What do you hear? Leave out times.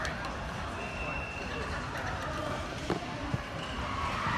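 Many voices chattering at once in a large gymnasium hall, with scattered sharp knocks and a few short, high squeaks.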